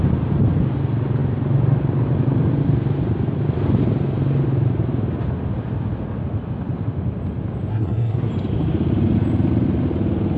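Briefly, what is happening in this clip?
Road noise from a moving vehicle: a steady engine note under heavy wind noise on the microphone.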